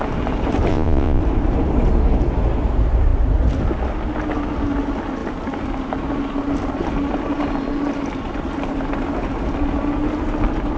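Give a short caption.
Jasion EB7 2.0 folding e-bike in motion: wind rushing over the microphone and a steady, wavering hum from the bike's tyres and drivetrain as it rolls along a trail.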